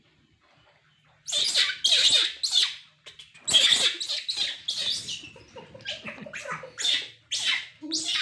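Baby macaque screaming and crying in a rapid run of short, high-pitched cries that start about a second in, the angry distress cries of an infant monkey.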